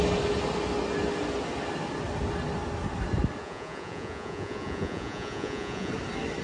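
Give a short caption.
First-generation Amtrak Acela Express trainset pulling out of a station.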